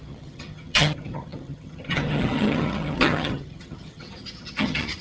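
Wooden sliding door being rolled open along its track: a knock about a second in, then about a second of rumbling as it slides, ending in a clack.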